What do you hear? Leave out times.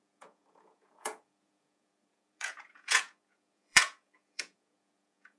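Small neodymium magnet balls clicking and snapping together as rows of them are laid onto a magnet-ball build.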